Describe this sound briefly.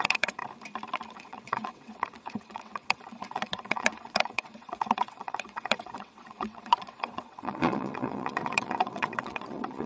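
Thunderstorm rain falling, with many sharp drops tapping and ticking close to the microphone over a steady hiss of rain.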